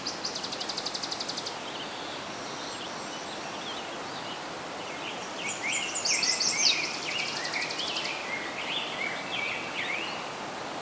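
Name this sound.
songbird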